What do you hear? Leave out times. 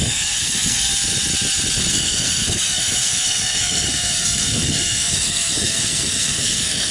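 Zipline trolley pulleys running along the steel cable: a steady whine that slowly falls in pitch as the rider loses speed, over a rushing hiss.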